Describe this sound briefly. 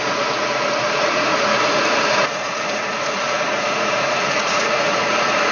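A steady mechanical hum with several fixed tones, likely an extractor or ventilation fan, over a hissing sizzle of pig intestines grilling on a wire mesh over charcoal. The level drops abruptly a couple of times.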